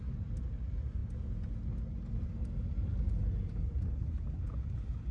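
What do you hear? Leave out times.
Small car driving along a dirt track, heard from inside the cabin: a steady low rumble of engine and tyres on the rough ground.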